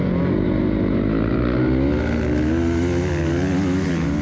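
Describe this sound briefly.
Honda CRF250R four-stroke motocross bike engine, heard close from on board, revving up and down continually as it is ridden through the gears.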